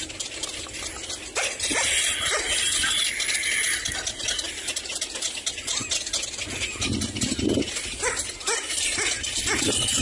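Calls from a nesting colony of little black cormorants: many short clicks over a steady high chatter, with a few louder, lower calls about seven seconds in and again near the end.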